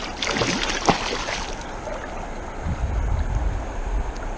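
A hooked fish thrashing and splashing at the surface of a shallow river in a quick run of splashes over the first two seconds or so, then the steady rush of the river current.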